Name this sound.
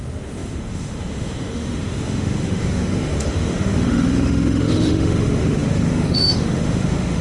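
traffic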